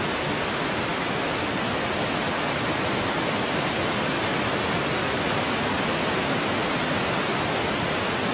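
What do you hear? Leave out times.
Waterfall pouring into a pool: a steady, even rush of falling water.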